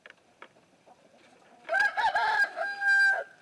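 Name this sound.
rooster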